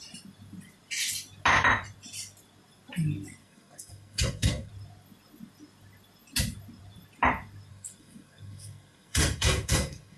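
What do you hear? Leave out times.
Pestle pounding garlic in a black stone mortar: irregular sharp knocks, some in quick runs of two or three.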